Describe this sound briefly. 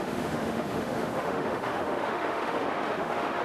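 Outboard motor running steadily at planing speed, with wind on the microphone and water rushing past the hull.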